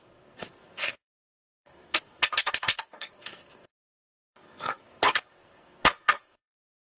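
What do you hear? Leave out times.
Steel leaves of a Model T rear leaf spring and hand tools clinking, knocking and scraping against each other and the concrete floor as the spring is taken apart.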